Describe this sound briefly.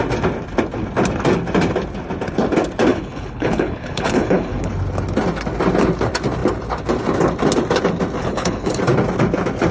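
Hailstorm: hailstones striking hard surfaces in a dense, irregular patter of sharp knocks over a steady hiss of falling precipitation.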